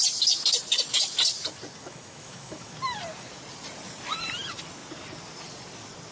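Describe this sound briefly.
Infant macaque crying while its mother handles it: short falling whimpers.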